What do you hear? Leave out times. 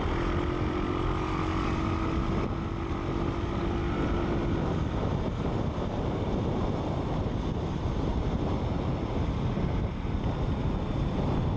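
Wind buffeting the microphone over the engine and road noise of a motorbike riding through traffic, steady throughout.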